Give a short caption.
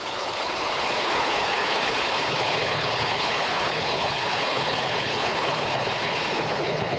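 Electric-locomotive-hauled train of old-type passenger coaches passing close by.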